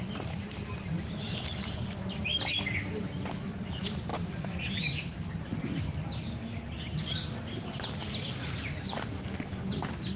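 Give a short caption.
Birds chirping in short, scattered calls over a low steady rumble, with a few faint clicks.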